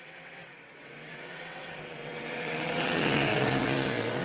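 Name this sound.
snowmobile engine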